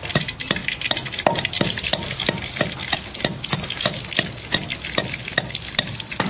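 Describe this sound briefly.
Wooden pestle pounding whole black peppercorns in a terracotta mortar.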